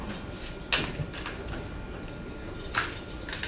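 Small metal hardware and tools handled on a workbench mat: a sharp click about half a second in and a lighter one near the end, over faint room noise.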